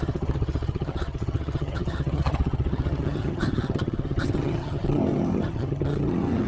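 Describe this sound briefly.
Honda CRF250RX dirt bike's single-cylinder four-stroke engine running hard as it is ridden along a rough trail, the revs rising and falling with the throttle, with scattered knocks from the bike over the rocky ground.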